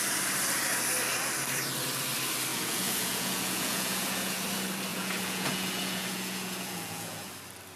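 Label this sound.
car horn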